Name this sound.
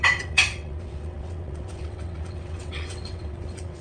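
frying pan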